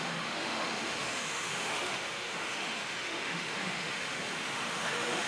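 Several Tri-ang Hornby OO gauge model trains running together on metal track: a steady rattling run of small wheels on rail and electric motors, a little louder near the end as a train comes close.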